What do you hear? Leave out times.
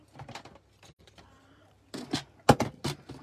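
Paper and cardstock being handled and set down on a craft mat: scattered taps, slides and rustles.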